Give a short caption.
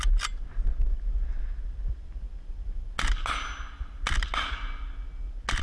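AK-pattern rifle firing.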